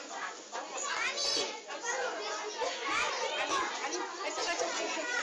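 Many young children's voices talking and calling out over one another, a loud, unbroken hubbub.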